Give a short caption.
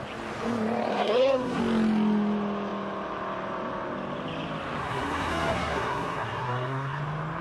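Nissan GT-R R35's twin-turbo V6 through a Milltek exhaust, accelerating hard. The engine note climbs and drops back several times as it shifts up through the gears.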